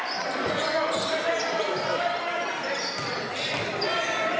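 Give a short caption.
Live game sound in a gymnasium during a basketball game: many overlapping voices of players and spectators, with a basketball bouncing on the hardwood and echoing in the hall.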